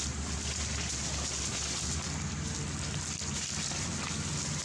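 Steady outdoor background noise with a low rumble and scattered small crackles and clicks, such as dry leaves or handling make; no monkey calls stand out.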